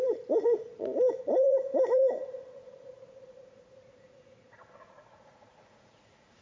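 Owl hooting: a loud, rhythmic series of about seven or eight rising-and-falling hoots over two seconds, the last trailing off into a faint held note.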